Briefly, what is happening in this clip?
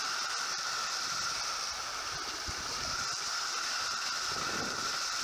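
Steady rush of water along a Farrier F-31 trimaran's hulls under sail, mixed with wind, with a few faint clicks from the deck gear.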